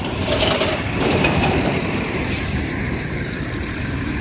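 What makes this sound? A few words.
truck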